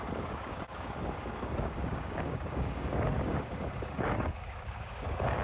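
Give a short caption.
Peterbilt 389 semi truck's diesel engine running as the truck drives slowly.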